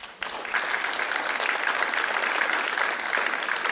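Audience applauding, building up about half a second in and then holding steady.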